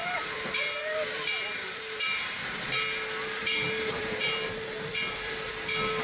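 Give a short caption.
Steam locomotive No. 734, a 2-8-0 Consolidation, hissing steam steadily while it stands on a turning turntable.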